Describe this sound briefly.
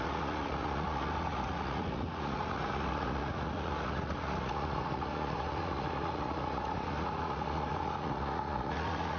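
Single-cylinder 450 ATV engine running steadily under way, with wind on the microphone.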